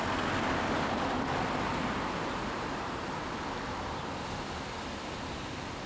Soundscapes > Urban
2025 04 11 08h28 - Perpignan Saint-Assiscle - Rondpoint et autolaveuse
Subject : Close to a roundabout in Saint-assiscle, a street-cleaner passing by. Date YMD : 2025 04 11 08h28 Location : Saint-Assiscle France. Hardware : Zoom H2n. Weather : Processing : Trimmed and Normalized in Audacity. Notes : Facing west.
Perpignan, round-about, roundabout, Saint-assiscle, Street-cleaner